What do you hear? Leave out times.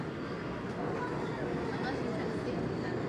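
R160A-2 subway train standing at the platform with its steady rumble and hum, joined by indistinct voices.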